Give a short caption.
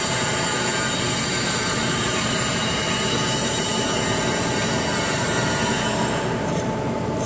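Steady mechanical running noise with a constant whine.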